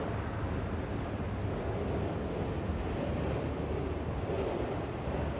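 Norfolk Southern freight train rolling past on an upgrade: a steady low rumble of cars and wheels on the rails.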